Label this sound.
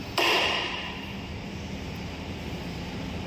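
metal clank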